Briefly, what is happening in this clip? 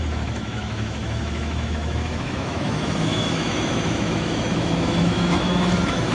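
CNG Autocar McNeilus garbage truck running while its Curotto-Can arm lifts the can over the cab to dump it and lowers it again. The engine note rises while the arm lifts.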